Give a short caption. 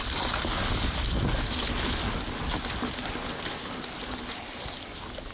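Giant Trance 29 mountain bike rolling over dry fallen leaves and rocks, with frequent knocks and rattles from the bike on the rough ground. Wind rushes over the microphone in two long swells.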